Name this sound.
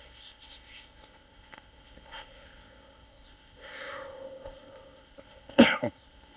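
cough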